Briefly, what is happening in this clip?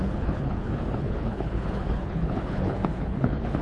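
Ferry under way: its engine running steadily as a low drone, with water washing past the hull and wind buffeting the microphone.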